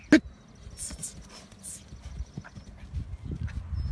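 Quick footsteps of an athlete's shoes patting and scuffing on artificial turf during a footwork drill. A short shouted command comes about a third of a second in.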